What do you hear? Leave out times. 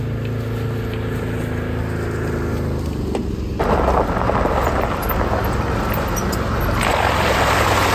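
A motor vehicle driving, its engine a steady low hum.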